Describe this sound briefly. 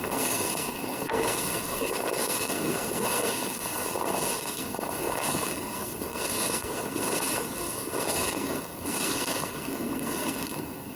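Footsteps wading through tall meadow grass.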